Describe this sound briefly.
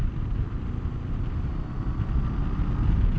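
2023 Honda SCL500 motorcycle's 471 cc parallel-twin engine running as the bike rides off, under a heavy low rumble of wind on the microphone.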